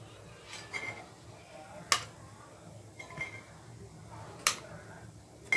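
Metal spoon clicking against a paniyaram pan as finished paniyaram are lifted out of its cells: about five sharp clinks spread roughly a second apart, the loudest about two seconds in and near the five-second mark, a few with a brief metallic ring.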